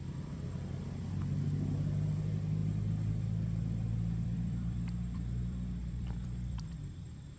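An engine running with a steady low hum. It grows louder about a second in and fades out near the end, with a few faint clicks over it.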